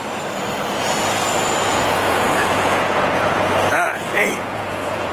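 City street traffic noise with car engines running, and a car horn sounding once, briefly, near the end.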